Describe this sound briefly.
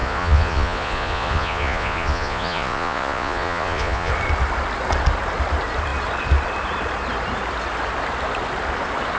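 Shallow river flowing steadily, an even rushing babble of water, with a few brief low thumps.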